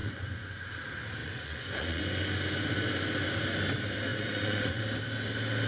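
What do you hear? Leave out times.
Steady road noise from a car driving on a wet road: tyre hiss with a low engine hum and some wind noise on the microphone.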